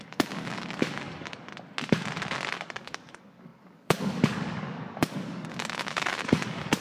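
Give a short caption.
Fireworks display.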